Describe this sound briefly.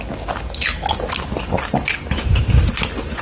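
Close-up mouth sounds of someone eating noodles: chewing and slurping, with many short clicks.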